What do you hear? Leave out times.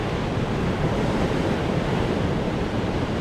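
Ocean surf breaking on a rocky shore.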